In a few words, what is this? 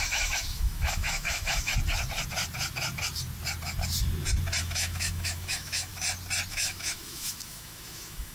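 stick on paper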